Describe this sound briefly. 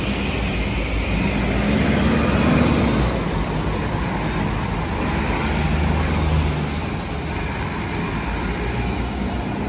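Car traffic on a town street.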